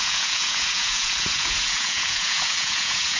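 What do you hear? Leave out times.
Fish frying in a pot, a steady sizzle with no break.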